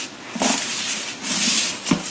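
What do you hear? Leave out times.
Toothbrush scrubbing soapy suds onto the bead of a lawn mower tire: several soft, wet brushing strokes.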